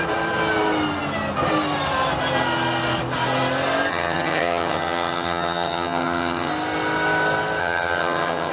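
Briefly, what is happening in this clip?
Porsche 911 GT3 Cup race car's flat-six engine at racing speed, heard from inside the cockpit.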